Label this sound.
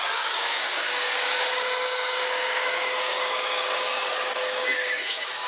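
spiral saw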